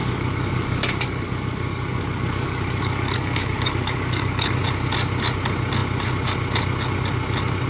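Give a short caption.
Tractor backhoe engine idling steadily.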